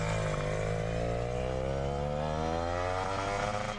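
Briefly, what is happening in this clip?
Kawasaki RR150's two-stroke single-cylinder engine revving.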